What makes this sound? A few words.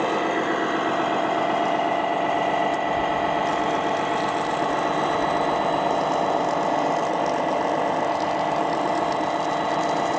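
water pump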